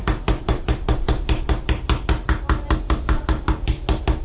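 Rapid, even pounding of a kitchen knife striking lemongrass on a plastic cutting board, about five knocks a second: the lemongrass stalks being crushed to release their flavour.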